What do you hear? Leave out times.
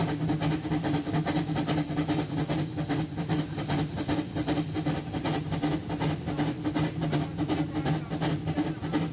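Steam locomotive 378 78 working.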